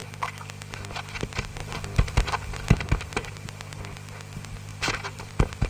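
Microphone handling noise: scattered bumps and clicks as a handheld microphone is picked up and adjusted, the loudest about three seconds in and near the end, over a low steady hum.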